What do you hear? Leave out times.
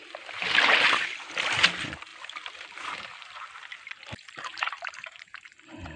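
Water splashing and sloshing as a bamboo fish trap (bubu) is handled and lifted out of shallow floodwater among grass.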